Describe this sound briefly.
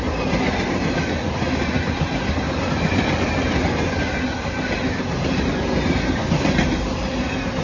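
Coal train freight cars rolling past at full speed, steel wheels clattering over the rail joints in a steady repeating rhythm under a continuous rumble.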